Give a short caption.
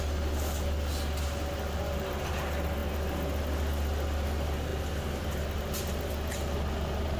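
Steady low hum and whir of an electric industrial batch oven's top-mounted motors running, with a few faint clicks.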